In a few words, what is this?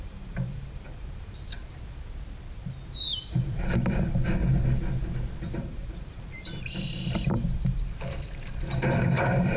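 canoe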